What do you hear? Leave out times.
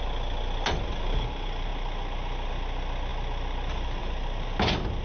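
Kioti RX7320 tractor's diesel engine running steadily as the tractor creeps up onto a steel tilt trailer.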